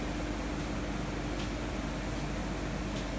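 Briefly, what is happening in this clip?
Steady drone of running workshop machinery.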